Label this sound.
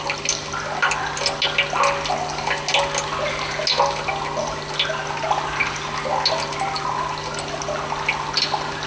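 dripping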